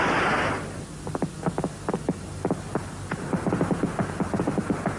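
Fireworks going off: a hissing rush that stops under a second in, then an irregular string of sharp pops and cracks, several a second.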